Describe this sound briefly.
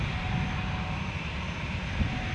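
Airbus A320-family airliner taxiing.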